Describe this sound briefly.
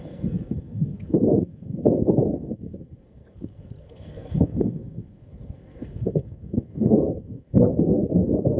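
Wind buffeting the camera microphone in irregular gusts, with grass and brush rustling as someone moves along a pond bank.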